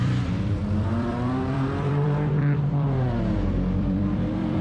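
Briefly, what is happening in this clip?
Off-road vehicle engine running hard under load.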